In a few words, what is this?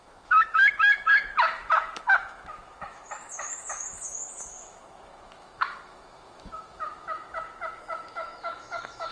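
turkey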